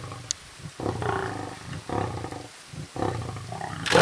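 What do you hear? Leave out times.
Lions vocalising over a buffalo kill while feeding: a run of short growls.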